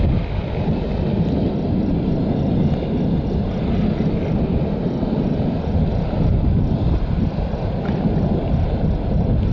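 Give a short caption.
Wind buffeting the microphone in low, uneven gusts, over a steady rush of water pouring from a weir outlet.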